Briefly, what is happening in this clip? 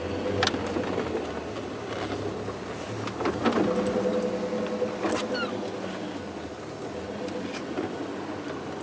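Safari vehicle's engine running as it drives slowly along a rough dirt track, with scattered knocks and rattles from the body over the bumps.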